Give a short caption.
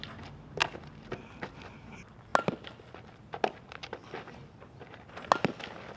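Softball infield practice. A string of sharp knocks and smacks comes from the ball off bat and glove, with footsteps scuffing on the dirt.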